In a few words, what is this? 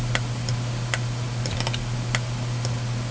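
computer keyboard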